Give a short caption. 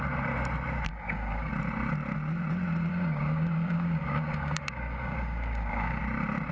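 Husqvarna TE 250 dirt bike engine under way, its revs rising and falling again and again as the throttle is worked. Heavy wind rumble on the microphone and a few sharp clicks run through it.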